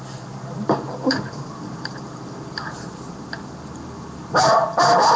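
Dog barking: two loud barks near the end, over a low steady hum, with a few faint clicks before them.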